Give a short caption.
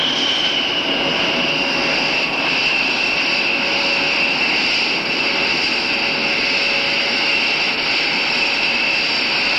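B-1B Lancer's General Electric F101 turbofan engines running at taxi or idle power.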